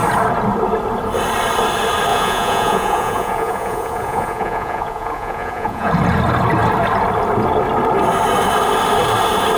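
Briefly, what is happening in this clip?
A scuba diver breathing through a regulator underwater.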